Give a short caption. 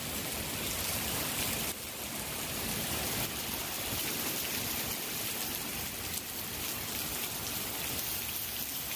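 Heavy typhoon rain pouring steadily, a dense hiss.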